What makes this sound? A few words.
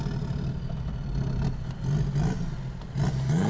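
car engine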